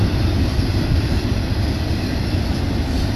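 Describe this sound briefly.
Double-stack intermodal freight cars rolling past on the mainline.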